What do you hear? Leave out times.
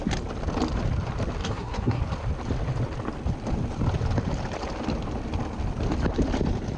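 Electric mountain bike (Trek Powerfly FS 9) riding over a loose rocky trail: its tyres crunch over stones and the bike clatters with many small knocks, over a steady low rumble.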